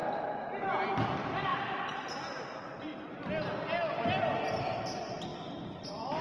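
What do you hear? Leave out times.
Basketball dribbling and bouncing on a wooden gym floor, with indistinct players' voices and shouts in a large, echoing hall.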